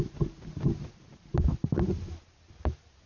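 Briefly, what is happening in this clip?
Irregular low thumps and rumbles on a handheld phone's microphone, typical of handling and wind buffeting while the phone is moved.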